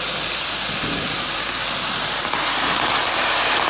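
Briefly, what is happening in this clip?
N-gauge model electric trains running on curved track: a steady rushing hiss of wheels on rail and motor hum.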